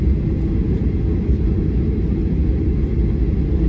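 Steady low rumble of a Boeing 737-800 airliner heard from inside the cabin, even and unbroken.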